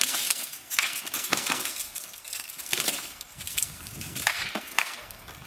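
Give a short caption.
Rattan swords striking shields and armour in close sparring: an irregular series of sharp wooden cracks and knocks, some coming in quick clusters of two or three blows.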